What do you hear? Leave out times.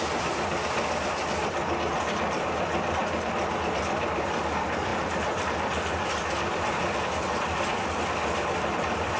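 Electric meat grinder running steadily under load as it grinds chikki (peanut brittle), its motor hum mixed with the continuous crunching of the brittle being crushed and forced out through the cutting plate.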